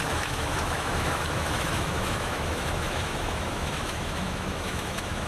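Fountain jets splashing into a pool, a steady rushing noise, with wind rumbling on the microphone.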